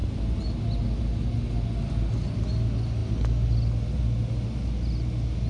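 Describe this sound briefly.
Outdoor background noise: a steady low rumble, with a few faint, short high chirps now and then.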